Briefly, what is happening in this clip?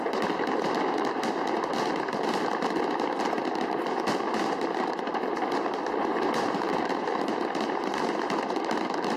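Fireworks display.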